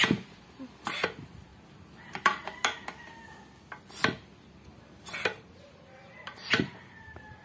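Sharp metal knocks and clinks, about nine at irregular intervals, from a truck gearshift servo's piston shaft being pushed and worked into its cylinder housing, a stiff fit.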